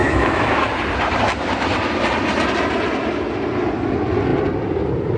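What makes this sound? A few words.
jet aircraft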